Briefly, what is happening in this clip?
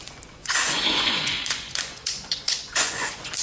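Loud wet slurping as the meat of a giant marinated prawn is sucked out of its shell, with clicks and crackles from the shell between the pulls.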